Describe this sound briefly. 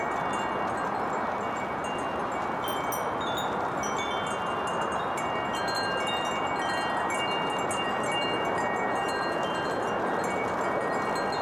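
Wind chimes tinkling at random, many short high ringing notes, over a steady rushing noise.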